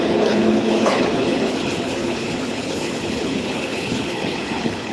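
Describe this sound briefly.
JR West 115 series electric train pulling out of the station. Its traction motors whine in a slowly rising pitch as it picks up speed, with a few clicks from wheels crossing rail joints. The sound fades as the train moves away.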